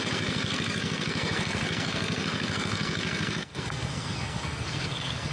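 A small engine running with a steady, fast, even pulse, which cuts off abruptly about three and a half seconds in. A quieter background with a few faint bird chirps follows.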